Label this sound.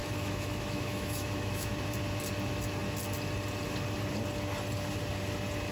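machine hum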